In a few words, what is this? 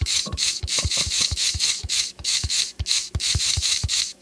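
scratching noise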